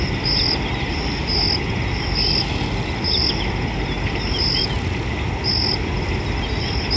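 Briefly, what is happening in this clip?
Insects, cricket-like, chirping in an even rhythm.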